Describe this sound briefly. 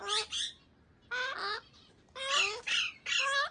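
Congo African grey parrot chicks calling.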